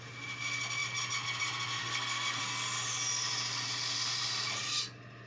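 Bandsaw blade cutting through wood: a loud rasping cut lasting about four and a half seconds that stops suddenly as the piece is drawn back, with a high note in the cut dropping slightly in pitch near its end. A steady low hum runs underneath.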